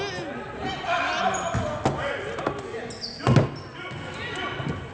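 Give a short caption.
A basketball being dribbled on a hardwood gym floor.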